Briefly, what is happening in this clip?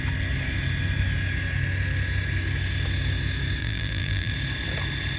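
Radio-controlled hydraulic excavator working.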